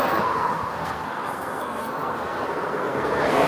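Steady outdoor background noise, a low rushing haze that swells a little near the start and again near the end.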